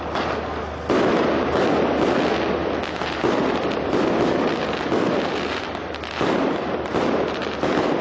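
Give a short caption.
Aerial fireworks.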